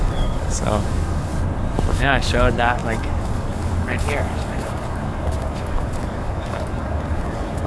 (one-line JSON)
{"title": "East Village, Calgary, AB, Canada - Shovel Art Installation", "date": "2012-04-09 19:54:00", "description": "This is my Village\nTomas Jonsson", "latitude": "51.05", "longitude": "-114.05", "altitude": "1042", "timezone": "America/Edmonton"}